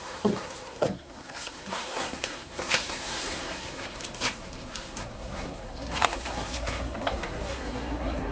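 Footsteps and scattered knocks inside a locomotive's steel body, loudest about half a second in, with a low rumble building in the background in the second half.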